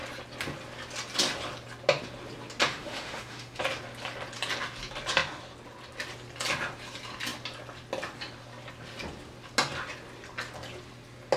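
Wooden spoon stirring fried tortilla pieces and shredded chicken in red salsa in a pot, with irregular scrapes and knocks of the spoon against the pan.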